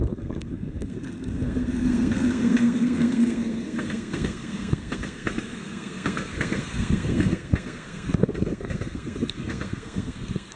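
Matterhorn Gotthard Bahn HGe 4/4 II electric locomotive hauling the Glacier Express past at close range: a hum from the locomotive is loudest about two to three seconds in as it goes by, then the panorama coaches roll past with a steady rumble and repeated wheel clicks on the rails.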